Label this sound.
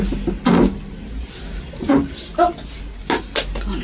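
child voice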